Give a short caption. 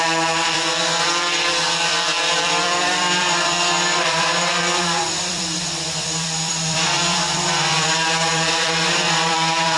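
Quadcopter with MS2208 brushless motors and 8-inch props hovering: a steady multi-toned buzz whose pitch wavers gently as the motors make small speed corrections, with slow swells and dips in loudness.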